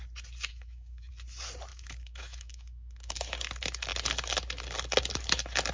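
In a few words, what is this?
plastic packaging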